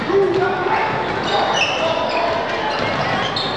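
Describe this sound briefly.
Basketball bouncing on a hardwood gym floor during play, with short high squeaks and the voices of people talking, all echoing in a large gymnasium.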